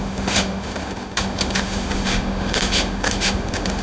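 Sheets of white paper rustling and tapping as they are handled and laid down, in a handful of short separate rustles, over a faint steady hum.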